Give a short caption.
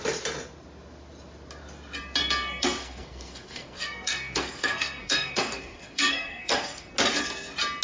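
Metal spoon scraping and knocking against a plate and a stainless steel cooking pot as food is tipped into the pot, with clinks of cookware.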